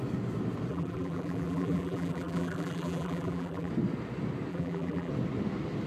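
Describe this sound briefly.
Steady engine and road noise heard from inside a slowly moving car.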